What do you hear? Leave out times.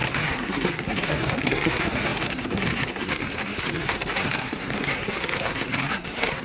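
Steady wind rush and low rumble on the microphone of a camera riding on a moving bicycle.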